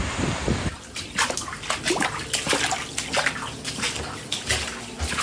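Shallow floodwater on a tiled floor splashing and trickling, with many small irregular crackles of splashing water. The first second is the tail of wind and surf, the loudest part, cutting off suddenly.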